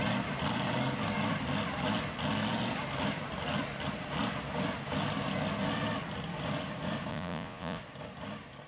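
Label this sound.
car engine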